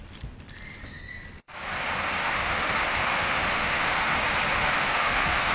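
A steady, even hiss like falling rain starts abruptly at a cut about one and a half seconds in, after a moment of faint sound.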